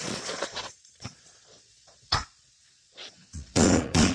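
Hammer striking a punch held on a rivet in a school bus's metal side panel, knocking out the rivet's hard metal center core so the head can be drilled off. A few light taps, then three hard metallic blows in quick succession near the end.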